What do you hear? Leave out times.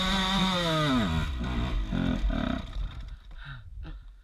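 Beta 200 RR two-stroke enduro motorcycle engine revving hard and held at high revs.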